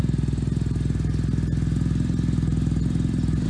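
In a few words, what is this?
motorcycle exhaust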